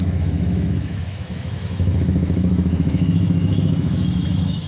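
A small vehicle engine running steadily with a low, rapid pulsing beat, dipping briefly in level between about one and two seconds.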